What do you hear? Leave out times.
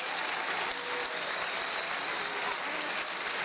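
Audience applauding steadily for a school band that has just finished its piece.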